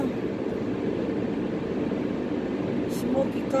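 Steady road and engine noise inside a moving car's cabin: an even low hum.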